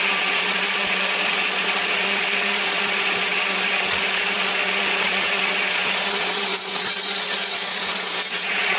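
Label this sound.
table saw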